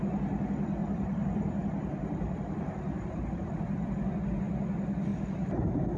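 Freight train of covered hopper cars rolling slowly past, the wheels on the rails giving a steady low hum and rumble. About five and a half seconds in, sharper knocks and rattles join in.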